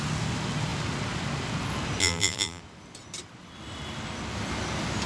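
Three or four sharp metallic clinks about one and a half seconds in, a steel utensil striking a dosa griddle, over a steady low street rumble. The background dips briefly just after the clinks.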